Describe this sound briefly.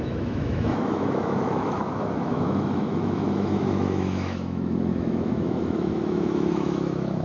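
Scania P380 truck's diesel engine running as it pulls a low-loader carrying a crawler crane, mixed with road traffic: motorcycles and cars passing by. The engine note rises and falls.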